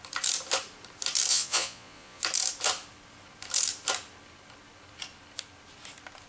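Socket ratchet clicking in short bursts, about once a second, as it tightens the lower bolts of a steering damper frame bracket. The bursts stop about four seconds in, leaving a couple of faint ticks.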